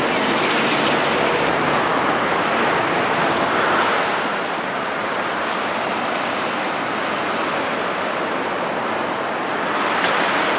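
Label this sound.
waves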